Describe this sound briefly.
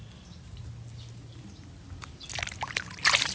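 Shallow water splashing and sloshing as a hand dips a small fish into it.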